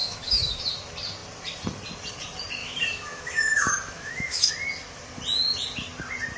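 Small birds chirping in the background: a scatter of short, quick calls that rise and fall in pitch, busiest in the middle.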